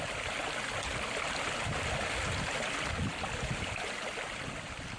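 Outdoor rushing noise with irregular low gusty rumbles, fading near the end.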